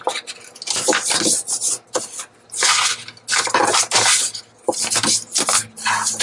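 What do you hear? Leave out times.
Small sheets of coloured paper being folded and creased by hand, rustling and rubbing in short bursts with brief pauses between.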